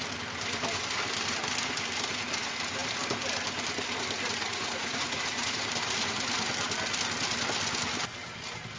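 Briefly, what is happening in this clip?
Engine-driven palm oil processing machinery running.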